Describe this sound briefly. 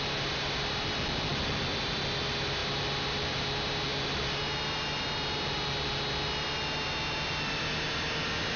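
A loud, steady mechanical drone with several whining tones that waver slightly in pitch, unbroken throughout.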